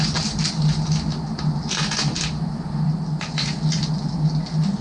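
Lizard Skins adhesive bat grip tape being wound onto a bat handle and peeled from its backing: irregular light crackling and crinkling, with a denser burst about two seconds in. A steady low hum runs underneath.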